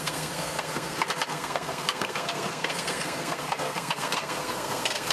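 Excavator's diesel engine running steadily while its steel toothed bucket digs into a rocky trench, with repeated knocks and scrapes of metal on stones and soil.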